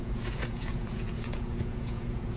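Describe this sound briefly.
Trading cards being handled by hand: faint scattered clicks and light rustles of card stock, over a steady low hum.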